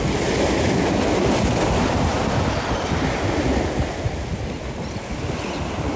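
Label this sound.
ocean surf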